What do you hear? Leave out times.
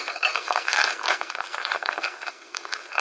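Thin clear plastic packaging crinkling and crackling in irregular spurts with short pauses as fingers handle it and work it open with a small blade.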